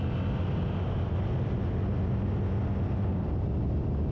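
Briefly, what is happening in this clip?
Suzuki V-Strom 650's V-twin engine running at speed, its note shifting up and down several times as it is ridden hard through bends, under a steady rush of wind noise.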